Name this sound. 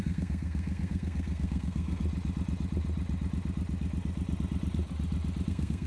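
motorcycle engine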